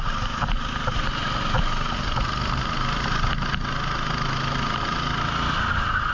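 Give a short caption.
A 14 hp rental kart engine running continuously under load through the race, its note brightening and easing a little several times.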